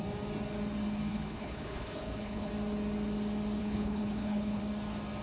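ISUZU FTR refuse truck's diesel engine rising to a higher speed at the start and holding a steady hum as it drives the compactor's hydraulics, while the rear packer plate cycles.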